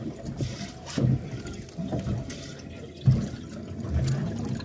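Water sloshing against a small boat's hull, with a few soft low bumps.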